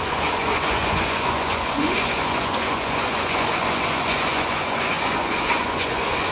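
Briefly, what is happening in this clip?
Heavy rain pouring steadily, a dense, even hiss of falling water.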